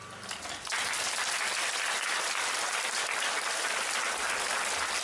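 Audience of schoolchildren applauding: dense clapping breaks out suddenly about half a second in and carries on steadily. Before it there is only a low steady hum.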